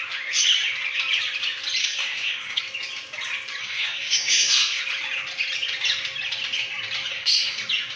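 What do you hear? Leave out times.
A flock of budgerigars chattering and chirping without pause, with sharp squawks mixed in. The chatter swells louder several times.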